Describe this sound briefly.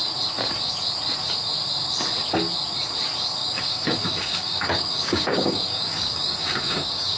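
A steady, fast-pulsing, high-pitched insect chorus, with scattered knocks of bamboo poles and wood being handled.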